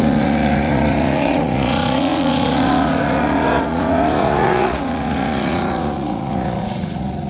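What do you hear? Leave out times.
Formula Offroad buggy's engine revving hard as it climbs a steep gravel slope, the pitch rising and falling with the throttle and wheelspin.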